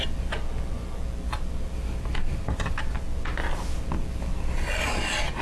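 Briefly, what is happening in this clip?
Hands handling cheese slices on a bamboo cutting board: scattered light taps and clicks on the wood.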